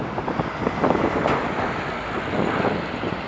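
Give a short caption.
Jet engines of a Boeing 747-400 freighter at takeoff thrust as it climbs away: a broad, steady rumble.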